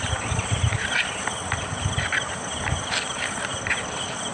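Crickets chirring steadily at a high pitch, with a few faint short scuffs from hands kneading two-part epoxy putty on cardboard.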